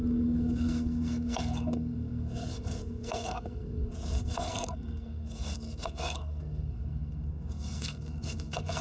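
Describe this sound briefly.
Kitchen knife slicing an onion into rings on a plastic cutting board.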